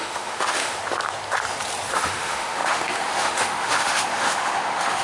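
Footsteps crunching on a gravel path scattered with fallen leaves, an uneven step about every half second to second.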